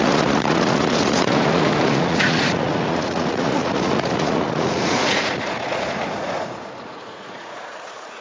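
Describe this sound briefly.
Longboard run down an asphalt street.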